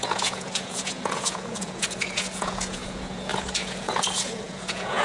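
Tennis rally on a hard court: sharp pops of racket strings striking the ball, roughly every second and a half, over a hushed stadium crowd. Near the end the crowd breaks into loud applause as the point ends.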